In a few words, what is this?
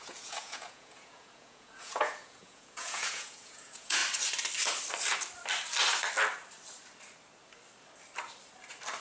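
paper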